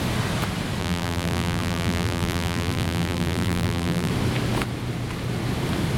This is the sound of electricity being made at DeCew Generating Station 1. The sound was recorded on an H2n mounted on a monopod as I walked from one end of the power house to the other, then opened a door to outside. The file is unaltered and in real time as I walk by the beautiful old machinery on a thick concrete floor built from on site river rock. DeCew 1 is the oldest continually running hydroelectric generating station in Canada, built in 1898 and one of the first uses in the world of Nikola Tesla’s polyphase current. The water source is a man-made reservoir fed by the Welland Canal at the top of the Niagara Escarpment, Lake Gibson, and the discharge is The Twelve Mile Creek that opens to Lake Ontario. This recording was made thanks to the Ontario Power Generation employee who preferred to be anonymous and was used in the audio program for the installation, Streaming Twelve, exhibited at Rodman Hall Art Centre.